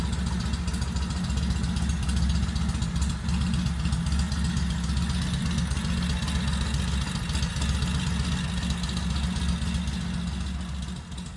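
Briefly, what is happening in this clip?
An engine idling steadily, a continuous low rumble that stays even throughout.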